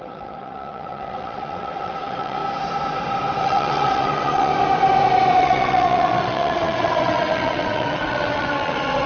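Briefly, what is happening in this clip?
A BART Fleet of the Future electric train pulls into the platform.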